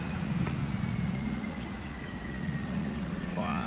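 Cargo barge's engine running steadily at reduced throttle as it passes close by, a low even hum with the wash of its propeller in the water. A faint high whine slowly falls in pitch.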